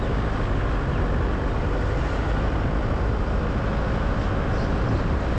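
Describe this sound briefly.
Car driving at steady speed: continuous low engine and tyre rumble from the road.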